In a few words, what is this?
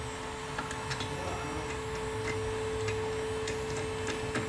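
wheel bolts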